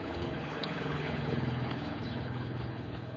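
A motor vehicle's engine going past, swelling to its loudest about halfway through and then slowly fading.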